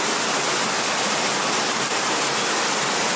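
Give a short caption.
A small waterfall cascading over boulders into a rock pool: a steady, even rush of water.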